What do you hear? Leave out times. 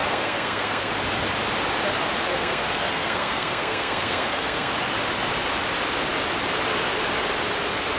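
Steady rushing of flowing water.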